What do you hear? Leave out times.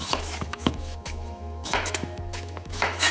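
Chef's knife slicing through raw russet potatoes and knocking down onto a bamboo cutting board.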